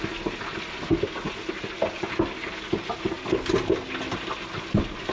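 Pork chunks (griot) frying in a lidded electric deep fryer: the oil sizzles steadily, with irregular sharp pops and crackles as the meat spatters in the hot oil.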